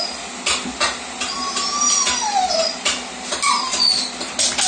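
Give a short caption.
Dalmatian whining in a series of short, falling whines.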